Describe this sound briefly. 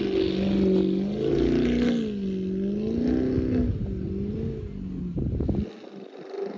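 Lamborghini Urus twin-turbo V8 revving up and down again and again as the SUV spins donuts on snow, its note swinging through repeated rising and falling sweeps.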